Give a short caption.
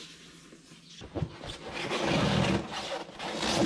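New rubber inner tube being worked by hand into a tractor tire casing: rubber rubbing and scraping against rubber in irregular strokes.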